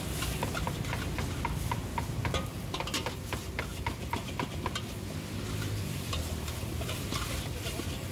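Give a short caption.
A metal ladle scraping and clattering against a wok as flat rice noodles are stir-fried, with sizzling and a steady low rumble underneath.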